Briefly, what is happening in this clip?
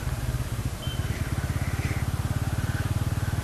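Bajaj Pulsar N160's single-cylinder engine running steadily at low revs, its exhaust beat even and rapid.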